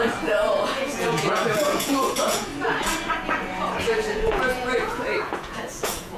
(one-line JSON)
{"date": "2009-09-22 11:37:00", "description": "Sounds inside Indego Indian Restaurant in Shirebrook, Derbyshire.", "latitude": "53.20", "longitude": "-1.21", "altitude": "92", "timezone": "Europe/London"}